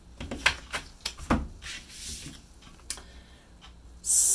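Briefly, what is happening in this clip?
Tarot cards being shuffled and handled: scattered soft snaps and rubs of card stock.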